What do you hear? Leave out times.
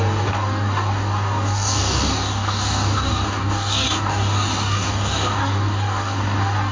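Wood lathe running with a steady low hum while a hand-held gouge cuts into the spinning wood, peeling off shavings with a scraping, rasping sound that comes and goes in spells.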